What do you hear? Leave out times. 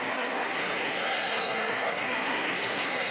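Double-stack intermodal container cars rolling past on steel wheels: a loud, steady clatter of wheels on rail.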